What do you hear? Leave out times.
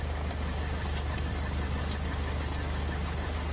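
Cessna 152's four-cylinder Lycoming O-235 engine and propeller running steadily at low taxi power, heard inside the small cabin.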